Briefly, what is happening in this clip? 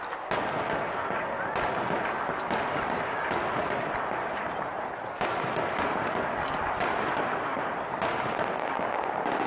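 Aerial fireworks going off.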